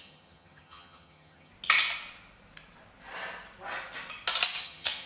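Metal cutlery clinking and scraping against plates and bowls during a meal: a run of separate sharp clinks, the loudest about one and a half seconds in and a quick cluster of several more near the end.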